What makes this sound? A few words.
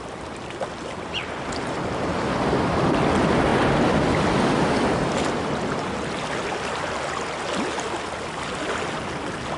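ocean waves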